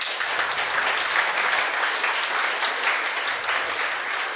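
Audience applauding, a steady patter of many hands clapping that begins right at the start and eases slightly near the end.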